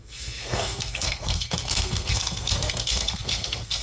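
Chow chows' claws clicking on a wooden floor as the dogs walk about: a quick, irregular run of clicks, busiest in the middle of the stretch.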